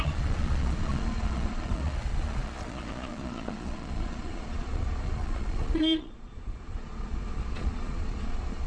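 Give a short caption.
Car engine running while driving slowly on a dirt road through a herd of cattle.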